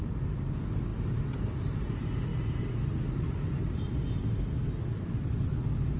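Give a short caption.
Steady street traffic: motorbikes and cars running past, a continuous low rumble.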